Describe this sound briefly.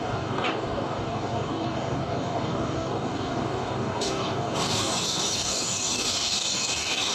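Homemade circular log saw running steadily.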